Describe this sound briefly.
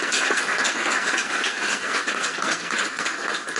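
Audience applauding.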